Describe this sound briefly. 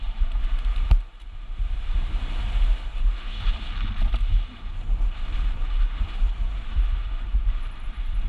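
Wind buffeting an action camera's microphone as a downhill mountain bike runs fast down a dirt trail. Tyres roll over dirt and stones, and the chain and frame rattle irregularly over bumps.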